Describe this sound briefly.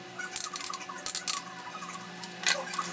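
Sheet of cardstock being folded and its crease pressed flat by hand on a cutting mat: dry paper rustling and scraping with a few sharp ticks.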